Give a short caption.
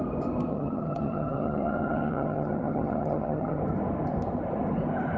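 Madrid Metro train running through a tunnel, heard from inside the car: a loud, steady rumble of wheels on rail.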